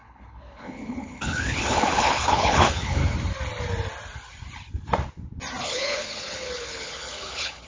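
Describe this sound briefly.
Electric RC cars' motors whining, revving up and down in rising and falling glides as the cars run and jump, broken into short clips with abrupt cuts between them.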